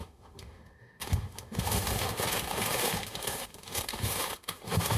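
Paper sachets of baking powder rustling and crinkling as hands rummage through a kitchen drawer, with small knocks and clicks. The rustling starts about half a second in and goes on busily.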